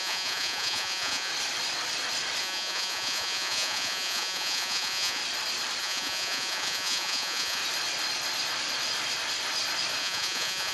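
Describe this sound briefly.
Steady, fast mechanical clatter of workshop machinery running, a dense rattle of rapid ticks like gears and ratchets, with no pauses.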